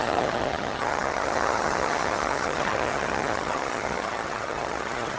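Sea water washing and lapping against a rocky shore: a steady, even rush of surf.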